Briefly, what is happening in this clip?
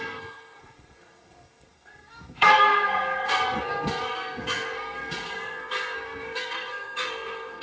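Church bells rung for a saint's feast day: several bells of different pitches struck in quick succession, their tones overlapping.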